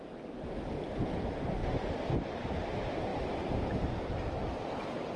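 Fast river rapids rushing steadily, mixed with wind buffeting the microphone.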